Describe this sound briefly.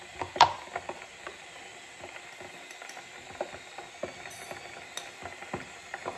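Kitchen handling sounds of a drink being made: a metal spoon scraping and clinking in a glass jar and against a ceramic mug, a jar lid set down, as scattered clicks.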